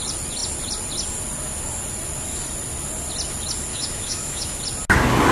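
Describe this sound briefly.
Wild birds calling at a wetland. First a faint steady high whine with two runs of short, quick chirps.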